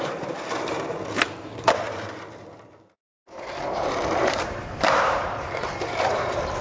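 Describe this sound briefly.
Skateboard wheels rolling on concrete, with sharp pops, board clacks and landings.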